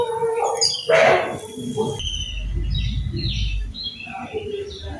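A single knock about one and a half seconds in, then small birds chirping in many short, repeated calls.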